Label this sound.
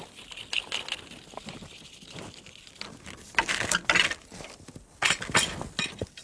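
footsteps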